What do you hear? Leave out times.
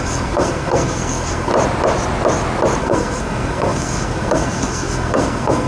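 Pen tapping and sliding on the glass of an interactive touchscreen board during handwriting.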